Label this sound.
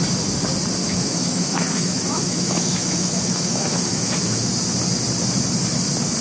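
insects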